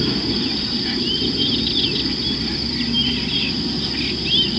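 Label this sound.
insects and birds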